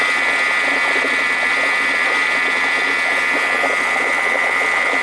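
Thermomix food processor's motor running steadily at speed 4, its blades whirling a creamy salad dressing in the steel bowl: a steady motor whine with a high tone over it.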